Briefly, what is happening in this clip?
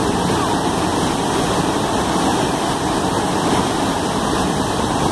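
About 60-foot waterfall in heavy flow, plunging into a pool: a steady, loud roar of falling and splashing water.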